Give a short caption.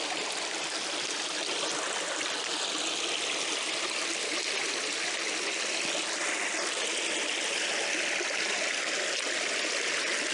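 Small rocky stream flowing over stones and little cascades, a steady rush and splash of water.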